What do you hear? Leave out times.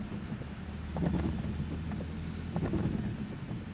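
Heavy rain.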